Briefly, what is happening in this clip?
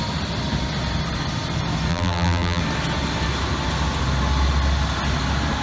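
Diesel engine of a parked FDNY heavy rescue truck idling with a steady low rumble.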